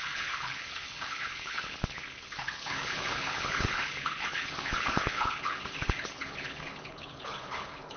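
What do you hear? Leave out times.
Hot oil sizzling in a large aluminium wok, a steady loud hiss.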